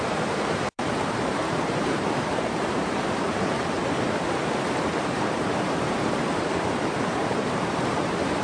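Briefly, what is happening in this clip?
Continuous rushing of fast, churning stream rapids, a steady even noise with no other sounds.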